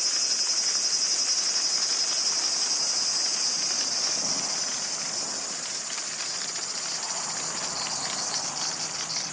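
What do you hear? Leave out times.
A steady, high-pitched chorus of insects, dense and unbroken, with a few faint clicks scattered through it.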